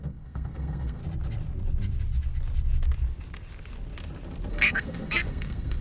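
Two short, high squeaks about half a second apart, near four and a half seconds in, over a low rumble and light rustling clicks.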